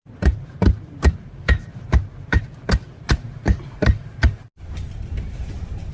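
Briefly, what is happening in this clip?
Chopping with a blade.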